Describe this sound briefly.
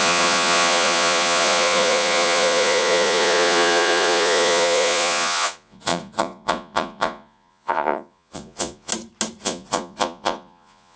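Cordless drill boring into wood.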